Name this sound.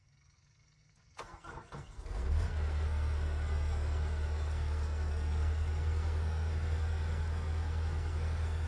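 track loader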